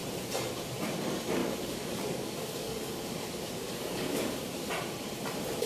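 Steady low background noise of a busy indoor hall, with a few faint short knocks and clicks scattered through it.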